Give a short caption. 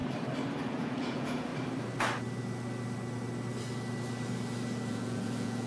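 Hydraulic bend-test press running with a steady hum and a thin high tone while it puts load on a welded test coupon.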